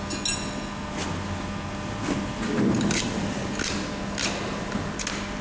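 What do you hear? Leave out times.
Hoof trimming on a cow.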